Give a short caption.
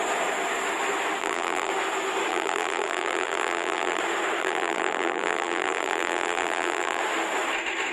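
Electric vegetable cutting machine with a belt-driven motor, running steadily while carrots are fed through it and shredded into julienne strips. A faint high whine rides over the machine noise.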